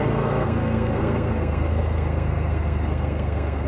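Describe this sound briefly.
Honda X-ADV 750's parallel-twin engine through a full Akrapovic exhaust, running at a steady pace for most of the stretch.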